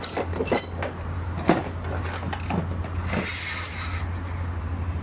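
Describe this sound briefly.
Scattered metallic clinks and knocks from parts and tools being handled during a pickup roller-shutter installation.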